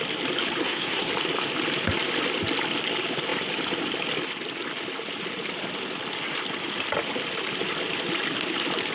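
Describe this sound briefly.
Tap water pouring steadily into a full basin, with a few sharp clicks now and then as mussel shells are handled.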